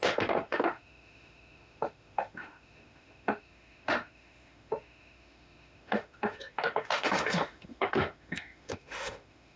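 A person eating and drinking at close range: short, scattered mouth clicks of chewing, then a close run of swallows and gulps from a plastic bottle from about five and a half to eight and a half seconds in.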